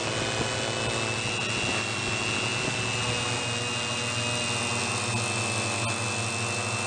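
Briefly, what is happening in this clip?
Quadcopter drone's electric motors and propellers whining steadily, heard from the drone's own camera, with a high tone held throughout.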